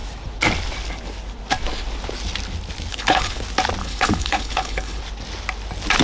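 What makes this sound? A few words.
chopping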